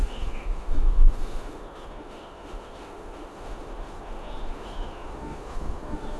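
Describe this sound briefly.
Electrical buzz from a Rode microphone on an iPhone.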